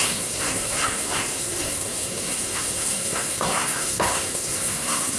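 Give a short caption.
Minced garlic sizzling in melted butter in a wok, a steady hiss, while a wooden spatula stirs and scrapes it, knocking against the pan at irregular moments throughout.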